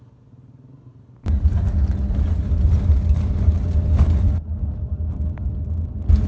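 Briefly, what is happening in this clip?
Loud engine and road rumble of a moving vehicle heard from aboard, with a steady low drone.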